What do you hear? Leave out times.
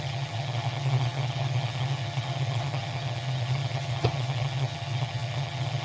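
Maxtor MaXLine Pro 500 7200 RPM hard drive spinning at speed: a steady low hum with a hiss over it, from a drive its owner calls in good health.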